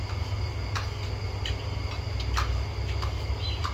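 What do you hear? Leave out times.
Spoons clicking and scraping against china plates and bowls during a meal, a dozen or so light, irregular taps. Under them a steady low hum and the faint, steady chirring of crickets.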